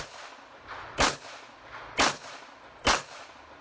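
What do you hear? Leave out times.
Handgun shots fired during a timed pistol course: about sixteen sharp reports, each with a short ringing echo.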